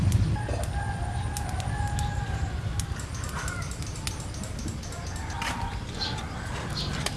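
A rooster crowing once, a long drawn-out call starting about half a second in, over scattered sharp clicks.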